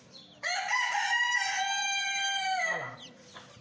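A rooster crows once: a single long crow that starts just over half a second in, holds for about two seconds, then drops in pitch and fades. Faint peeping of young chicks sits around it.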